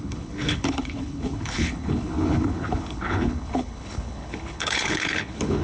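Handling noise as the top piece of a homemade bee vacuum, a painted wooden hive-box lid with the vacuum hose attached, is lifted and set onto the stacked boxes: low rustling and small knocks, with one louder clatter about five seconds in as it lands.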